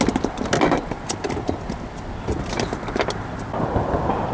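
Sharp clicks and rattling knocks of fishing gear being handled in a small boat, the loudest about a second in and a few more near the three-second mark. A steady rushing noise grows near the end.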